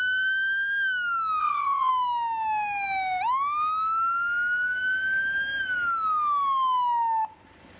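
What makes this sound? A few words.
siren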